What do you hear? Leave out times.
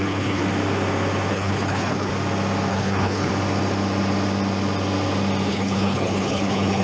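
Tractor engine running steadily while pulling a Schuler vertical feed mixer along the barn alley, a constant low hum.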